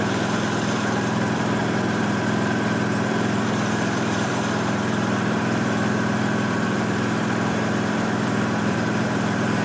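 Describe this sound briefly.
Scag zero-turn mower engine running steadily at an even speed, just after a cold start.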